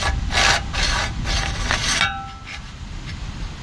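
Briggs & Stratton 550 pull-start recoil: the cord rewinds onto the spring-loaded pulley with scraping and rattling, then a sharp metallic clank about two seconds in as the steel housing rings briefly. Quieter handling noise follows.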